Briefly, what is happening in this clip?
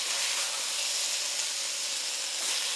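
Chicken pieces sizzling in a hot steel wok while a metal spatula scrapes them out, with a few small scrapes and clinks.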